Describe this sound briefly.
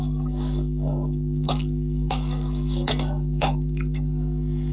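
Metal spoon clinking and scraping on a plate during eating.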